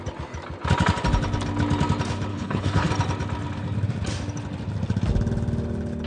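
Royal Enfield Bullet 500 single-cylinder motorcycle engines running close by and pulling away, their exhaust beating in quick even pulses, loudest about half a second in.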